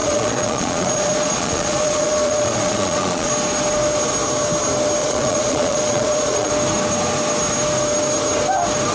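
Upright vacuum cleaner running steadily, with a constant motor whine, as it is pushed back and forth over carpet. A few short higher sounds come near the end.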